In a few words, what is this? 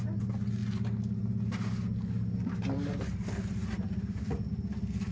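hum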